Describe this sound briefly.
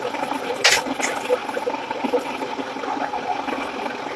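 Three sharp, loud snaps against a steady mechanical hum.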